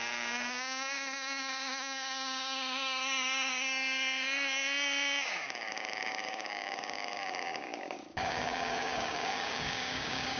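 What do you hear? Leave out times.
Radio-controlled model pulling tractors' motors and drivetrains whining under load as they drag a weight-transfer sled. There are three pulls.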